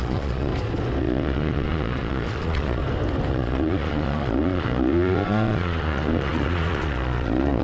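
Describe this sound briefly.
Dirt bike engine being ridden off-road, revving up and down over and over so its pitch keeps rising and falling, over a steady low rumble.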